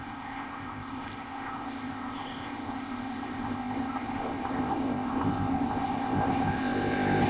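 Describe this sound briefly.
Electric locomotive hauling a goods train, approaching along the track.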